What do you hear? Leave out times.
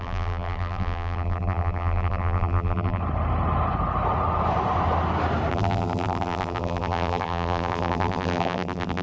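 Express passenger train passing at high speed behind a WDP-4D diesel locomotive. A deep engine hum is heard as it approaches.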